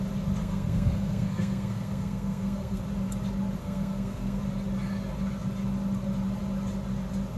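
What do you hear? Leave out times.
Steady low mechanical hum, with a few faint clicks of metal knitting needles being worked.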